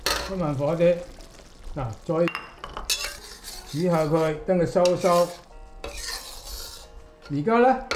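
Metal wok spatula stirring and scraping around a wok of minced beef sauce, which sizzles lightly as it simmers on low heat and thickens with potato starch slurry.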